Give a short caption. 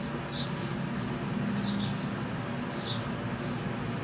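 Electric bouncy-castle blower running steadily as it inflates the castle, with small birds chirping over it.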